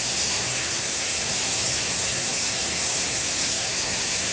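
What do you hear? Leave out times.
Loud, steady rush of brown floodwater churning and splashing around a vehicle wading through a flooded street, with a low engine hum underneath.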